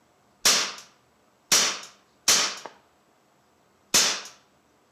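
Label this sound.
BB pistol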